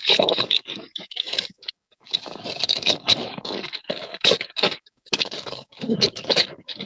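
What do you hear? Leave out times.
Irregular scratching and clicking noises on a microphone, short scattered bursts with no steady rhythm, typical of handling noise and keyboard typing.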